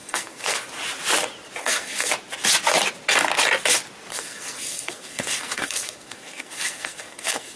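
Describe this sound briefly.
A stack of stiff Pantone colour cards being shuffled and fanned by hand.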